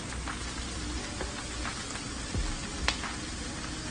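Chopped cabbage and bacon frying in a pan, a steady sizzle, with a single sharp click about three seconds in.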